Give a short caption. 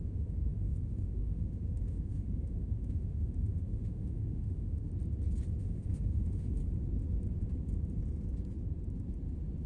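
Airliner cabin noise on final approach: a steady low rumble of engines and airflow heard inside the cabin, with a faint steady hum above it.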